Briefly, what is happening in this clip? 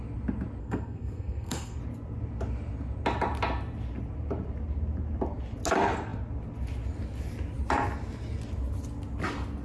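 Hand cutters snipping plastic zip ties off the e-bike's cables: a few sharp, separate clicks and snaps over a steady low hum.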